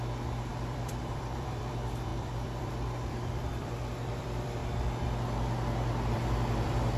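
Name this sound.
cordless drill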